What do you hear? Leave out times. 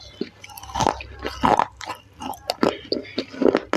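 Mouth chewing pieces of a broken baked-clay saucer close to a clip-on microphone.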